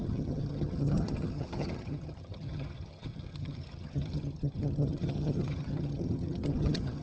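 Wind buffeting the microphone over the rumble and rattle of a mountain bike rolling fast down a loose rocky trail, with a few sharp clicks from the bike.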